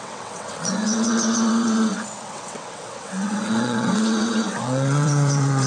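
Bull mooing: three drawn-out calls, the second and third nearly back to back, the last one lower-pitched.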